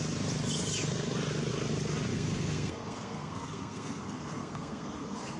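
An engine running steadily with a low hum, cutting off abruptly about three seconds in and leaving quieter, even background noise. A few brief high chirps come in the first second.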